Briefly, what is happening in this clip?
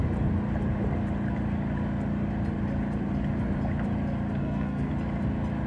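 An engine running steadily at a constant speed, a continuous low hum with no revving.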